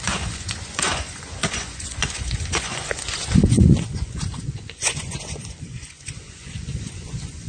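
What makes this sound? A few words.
hoe digging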